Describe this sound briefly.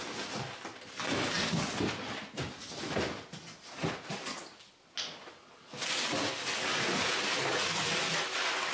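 A cardboard box being unpacked by hand: plastic strapping cut, cardboard and tape sliced and torn open, and brown packing paper crumpled and rustled, in an irregular run of sharp scrapes, rips and knocks.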